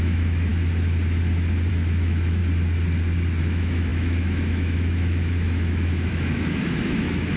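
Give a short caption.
Cabin noise of a de Havilland Twin Otter in flight: its two turboprop engines and propellers give a loud, steady low drone, heard from inside the unpressurised cabin.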